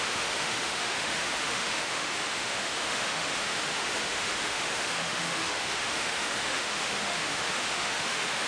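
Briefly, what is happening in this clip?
Loud, steady rushing hiss with no pitch or rhythm.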